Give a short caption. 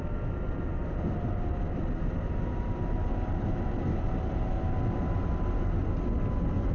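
Keihan 2200 series electric train running at speed between stations: a steady rumble of wheels on the rails.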